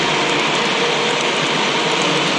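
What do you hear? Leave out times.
Model trains running on a large exhibition layout: a steady rolling noise.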